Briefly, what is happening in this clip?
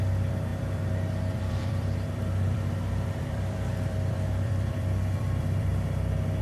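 Cruise boat's engine running steadily underway, a constant low hum.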